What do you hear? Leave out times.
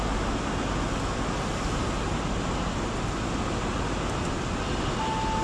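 Car cabin road noise at highway speed.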